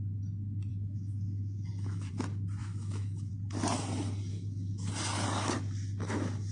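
Handling noise: a Zippo lighter being set into its box and the packaging moved, a series of short scraping, rustling spells with a few sharp clicks. A steady low hum runs underneath.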